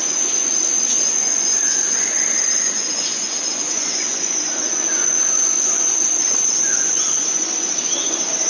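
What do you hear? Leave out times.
A steady, high-pitched insect chorus trilling without a break, with faint, scattered bird chirps underneath.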